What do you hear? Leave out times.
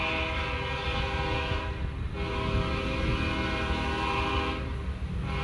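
Diesel freight locomotive sounding its multi-chime air horn in a series of long blasts with short breaks as it approaches a grade crossing.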